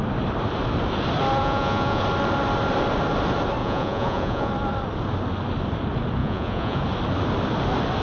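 Intamin accelerator coaster train running through its turns, heard from the front row: a loud, steady rush of wind on the microphone over the rumble of the train on the track. A steady pitched tone sits over it for about three and a half seconds from about one and a half seconds in.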